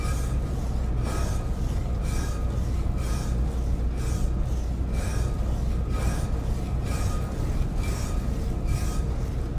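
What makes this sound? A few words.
rasp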